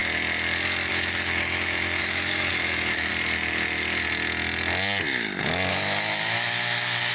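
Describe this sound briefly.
Stihl two-stroke chainsaw running at full throttle, cutting steadily through a knotty ash log.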